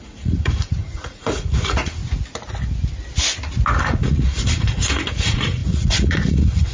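An empty plastic water bottle handled against a plastic tray: irregular plastic clicks, taps and crinkles over a low rumble, busier in the second half, with the sharpest click near the end.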